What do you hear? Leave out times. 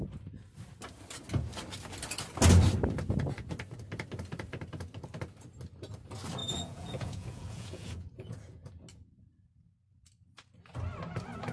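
Gasoline engine fuelled with diesel, cranked and stumbling while the throttle is pumped: irregular knocks and pops.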